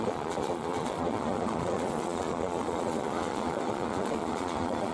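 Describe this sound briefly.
A series of electric trains passing close by at speed, wheels clattering over the rail joints, with a continuous rumble that changes abruptly at several points.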